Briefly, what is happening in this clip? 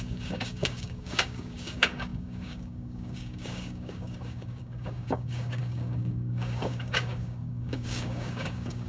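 An English bulldog rummaging head-first in a galvanized metal tub full of toys.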